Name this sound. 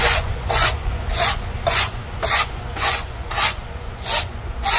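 broom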